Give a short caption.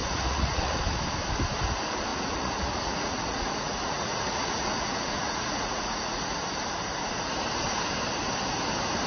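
Heavy surf of a rough sea breaking on a beach, a steady rushing noise.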